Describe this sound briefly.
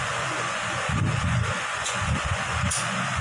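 Electric fan running with a steady hum and whir.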